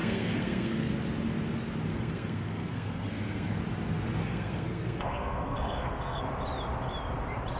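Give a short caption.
Outdoor background.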